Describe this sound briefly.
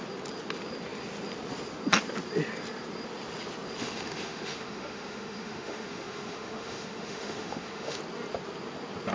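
Honeybees buzzing around their hives in a steady hum.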